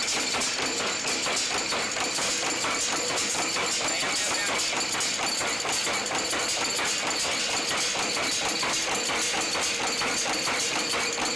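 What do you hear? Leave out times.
N-6 wire nail making machine running at speed, a loud, steady, rapid metallic clatter of its repeated strokes as it cuts and heads nails from wire.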